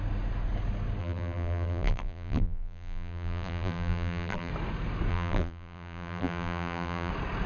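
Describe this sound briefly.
A 2011 Ford F-250's 6.7-litre Power Stroke diesel idling steadily as a low hum.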